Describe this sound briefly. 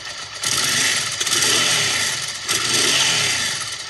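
Honda Transalp XL600V's V-twin engine idling.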